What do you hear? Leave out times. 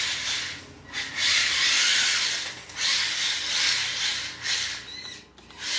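HSP 94123 Flying Fish 1:10 4WD brushed electric drift car whirring as it drives and drifts across a tile floor.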